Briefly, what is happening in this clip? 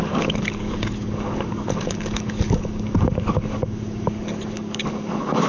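A small fish being swung in on a fishing line and handled.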